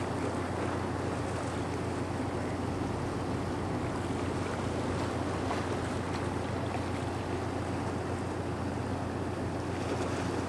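Steady low drone of ship engines under a constant rush of water and wind noise on the microphone, heard from aboard a moving vessel.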